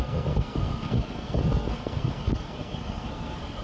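Low, uneven rumble and small knocks of a hand-held phone being moved, with one sharp click about two seconds in and a faint steady high whine underneath.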